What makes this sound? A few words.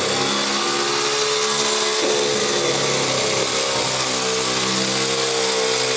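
motor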